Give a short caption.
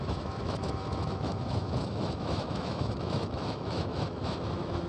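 Yamaha RX King's 135 cc two-stroke single-cylinder engine pulling under way.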